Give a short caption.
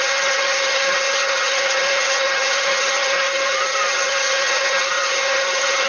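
2x72 belt grinder running with a slightly used 60-grit ceramic belt, grinding the profile of a 5160 steel knife blank. A steady motor tone under the hiss of steel on the belt, with a few short rising-and-falling whines as the blade is pressed and worked along the belt.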